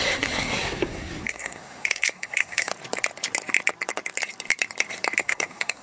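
Salad sliding out of a plastic container onto a plate with a soft rustle. Then a fork tosses the salad, its tines clicking and scraping against the plate in quick irregular strokes.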